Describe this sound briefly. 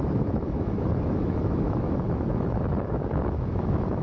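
Car in motion.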